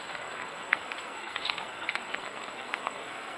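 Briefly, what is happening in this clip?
European badgers foraging with their snouts to the ground, making scattered small crunching clicks.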